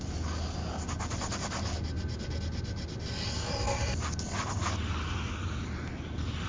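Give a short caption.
Pencil scratching on paper in a run of drawing strokes, some long and sweeping.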